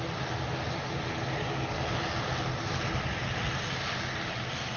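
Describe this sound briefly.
Twin turboprop engines of an ATR 72 running as the aircraft taxis, giving a steady low propeller drone under a broad hiss.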